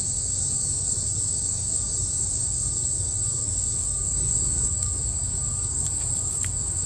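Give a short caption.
Steady high-pitched insect chorus trilling without a break, over a low steady rumble.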